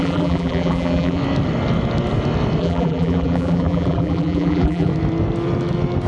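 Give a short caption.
Race motorcycle engine under hard acceleration heard onboard.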